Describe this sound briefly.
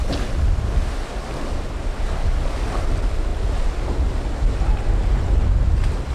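Heavy wind buffeting the microphone, with a low, gusting rumble, over the steady rush of surf and waves.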